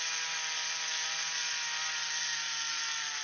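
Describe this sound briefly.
Small handheld electric rotary tool running steadily while drilling a pin-sized hole in the metal top of a vintage Orlik 153 petrol lighter.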